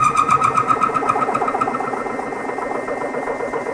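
Mini mill driving a stepped drill bit through a metal plate: a rhythmic chattering cut at about eight pulses a second, loud at first and easing after about two seconds.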